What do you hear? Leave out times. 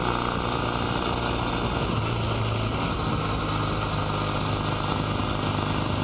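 Kawasaki W800 Cafe's air-cooled vertical-twin engine with its 360° crank, running under way with the exhaust pulsing.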